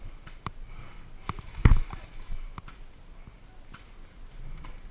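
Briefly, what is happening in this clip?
Scattered sharp pops and clicks from paintball play.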